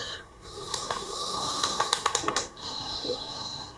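Soft clicks and handling noise from a small LED video light: its buttons pressed and its body moved about in the hand, with a cluster of quick clicks between about a half and two and a half seconds in, over a faint hiss.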